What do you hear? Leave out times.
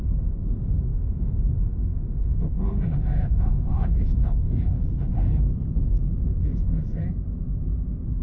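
Steady low road and engine rumble inside the cabin of a car cruising at highway speed.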